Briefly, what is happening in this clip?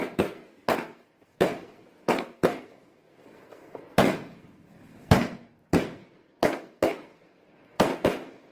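A 25-shot consumer fireworks cake firing its shells.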